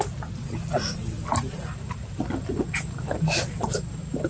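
Macaques feeding on scattered food on stone: faint, irregular clicks and cracks of food being picked up and bitten, with a few brief animal squeaks among them.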